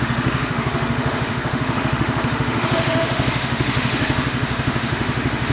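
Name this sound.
circular saw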